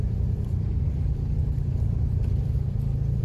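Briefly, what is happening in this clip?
Steady low engine rumble of a motor vehicle moving slowly along a street.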